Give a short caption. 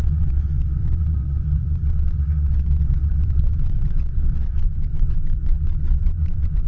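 Engines of a crew transfer vessel running, a steady low rumble heard from on board.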